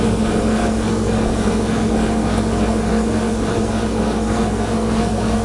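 Steady low electrical hum with a faint even hiss: background room and appliance noise.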